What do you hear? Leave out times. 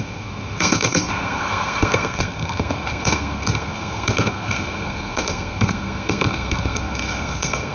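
Typing on a computer keyboard.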